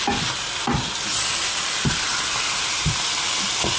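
Spiced minced meat sizzling in a frying pan while it is stirred with a wooden spoon; the spoon knocks against the pan about five times.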